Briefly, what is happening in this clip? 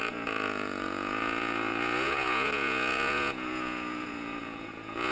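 Honda XL 125 R's single-cylinder four-stroke engine being ridden hard off-road.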